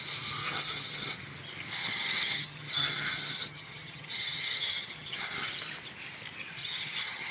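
A man's breathing close to the microphone while he walks briskly for exercise, one breath about every second.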